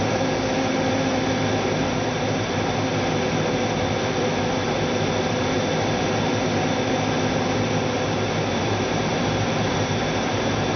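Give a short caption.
Steady cockpit noise of an A-10 in flight, heard from inside the cockpit: its twin General Electric TF34 turbofans and the airflow make a constant loud noise.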